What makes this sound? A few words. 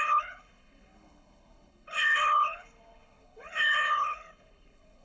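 cat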